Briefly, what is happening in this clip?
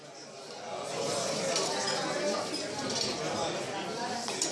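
China plates and a metal serving spoon clinking and clattering as food is served.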